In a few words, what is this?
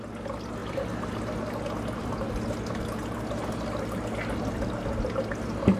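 pouring water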